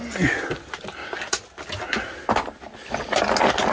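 Irregular knocks and scrapes of a caver scrambling over rock in a tight cave passage, clustering near the end, with a short vocal grunt near the start.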